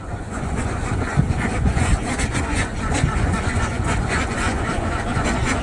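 Duck-transport boat's engine running steadily at idle, a low, even rumble.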